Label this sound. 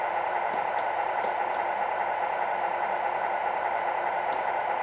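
RC truck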